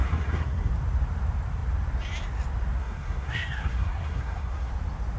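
Siamese cat giving two short meows, about two seconds in and again just over a second later, over a steady low rumble.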